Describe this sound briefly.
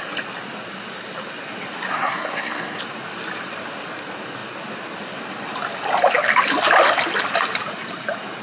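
Water splashing and trickling in three short bouts, over a steady faint hiss.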